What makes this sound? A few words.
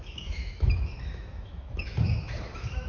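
badminton rally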